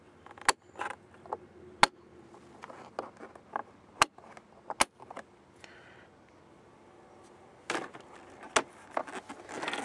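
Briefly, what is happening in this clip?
Several sharp, separate clicks of small chrome toggle switches for a nitrous bottle warmer and purge being flipped by hand, with lighter ticks between them.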